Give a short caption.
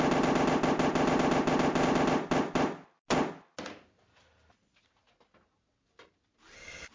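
Power drill boring holes through the sheet-steel panel of a metal toolbox, the bit chattering loudly against the steel. It runs in short bursts.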